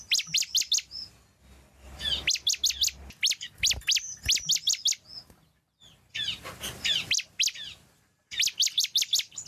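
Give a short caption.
Bar-winged prinia (ciblek) singing.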